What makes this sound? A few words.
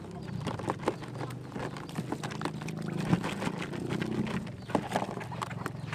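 pouring water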